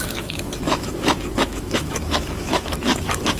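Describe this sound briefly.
Close-miked eating: chewing, with many sharp crunchy bites and mouth clicks.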